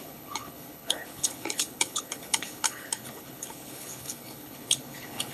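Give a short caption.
Metal spoon and chopsticks clicking and scraping against a plate while gathering the last food.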